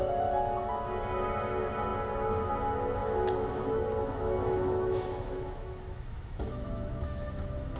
Alexandria International Airport - Alexandria International Airport Departure Lounge
Waiting, watching television in the departure lounge at Alexandria International Airport.
19 March 2008